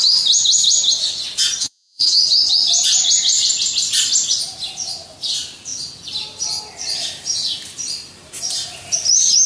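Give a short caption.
A bird singing in repeated phrases of rapid high chirps.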